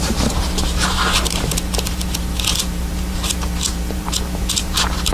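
Thin Bible pages being leafed through by hand: a series of soft, short papery flicks and rustles that come more often in the second half. A faint steady electrical hum lies beneath.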